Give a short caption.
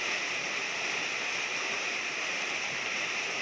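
Heavy rain falling steadily on a corrugated carport roof, with water pouring off the roof edge.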